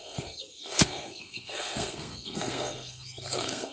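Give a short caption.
Hand milking of a cow into a steel pail: squirts of milk hiss into the frothy milk in a steady rhythm.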